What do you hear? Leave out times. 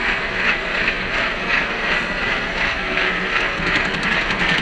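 Metal lathe running, the chuck and workpiece spinning.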